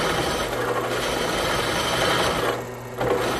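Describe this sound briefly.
WEN benchtop drill press motor starting with a steady hum.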